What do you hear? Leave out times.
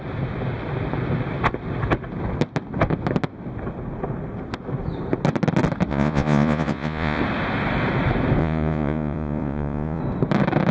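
Aerial fireworks shells bursting.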